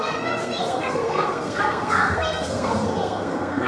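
A young girl speaking, her voice over the steady chatter of many children in a large hall.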